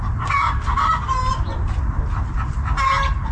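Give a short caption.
Backyard hens clucking.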